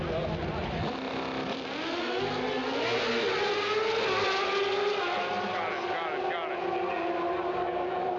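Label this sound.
motorcycle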